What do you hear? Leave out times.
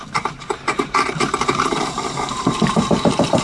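Modified Miele W1 toy washing machine spinning up: separate clicks come faster and faster, blend into a whir.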